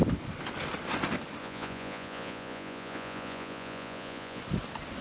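Strong wind blowing over the microphone: a steady rushing noise with a few short low buffets.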